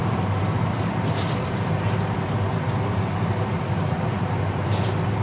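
Wooden spatula stirring a simmering ground pork sauce in a frying pan: wet stirring with a few brief scrapes against the pan, over a steady low hum.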